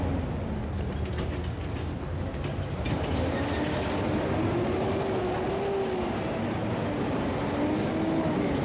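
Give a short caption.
Road traffic at a railroad crossing: car and pickup engines pulling away, their pitch rising and falling as they speed up, over a steady low rumble.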